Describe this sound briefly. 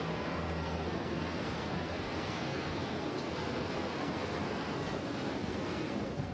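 Braided river rapids rushing steadily over stones.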